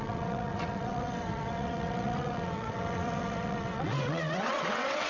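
Pilbeam SR20 hillclimb car's engine idling steadily. About four seconds in it revs hard, the pitch climbing and wavering as the rear tyres spin and smoke in a burnout. The revs drop away near the end.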